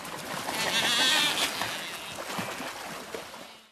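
A crowded flock of seabirds, albatrosses among them, calling over one another while squabbling over food on the water: many wavering calls overlapping, loudest about a second in and fading away near the end.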